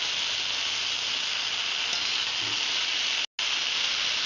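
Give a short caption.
Freshly washed water spinach (kangkung) sizzling loudly in hot oil in a wok as it is stirred: a steady hiss from the wet leaves hitting the oil.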